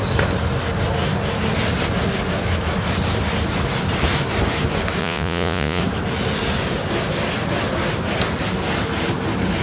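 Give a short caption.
Whiteboard being wiped clean with an eraser: repeated quick rubbing strokes across the board's surface.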